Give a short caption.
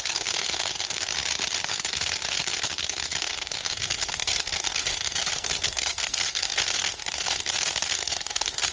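"Elle" ground fountain firework spraying sparks with a steady hissing rush.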